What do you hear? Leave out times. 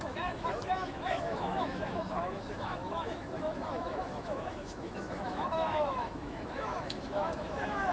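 Indistinct voices of rugby players and spectators calling out and chattering across the field, with no single voice standing out, over a steady low rumble.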